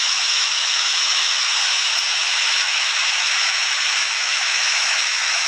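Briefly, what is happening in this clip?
Swollen creek in flood, muddy floodwater rushing and churning past in a steady, unbroken hiss.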